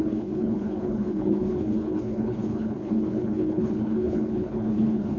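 A steady low hum throughout, with a few faint light taps as fingers press the thin edible prints down onto the fondant circles on the cutting mat.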